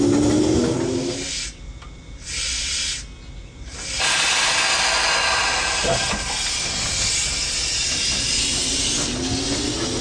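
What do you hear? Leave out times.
Tobu 10000 series electric train pulling away, its DC compound traction motors whining in several tones that climb slowly in pitch as it gathers speed, over wheel and running rumble.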